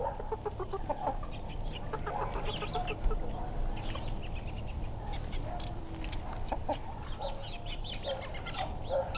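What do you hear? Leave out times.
A flock of hens clucking, with many short calls overlapping throughout.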